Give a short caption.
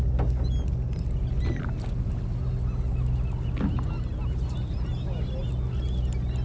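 Fishing boat's engine running with a steady low hum, while many short bird calls chirp and squawk over it.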